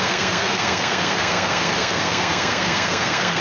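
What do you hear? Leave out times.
Steady, unchanging rain-like hiss, used as the masking track of a subliminal, with the affirmations hidden beneath it.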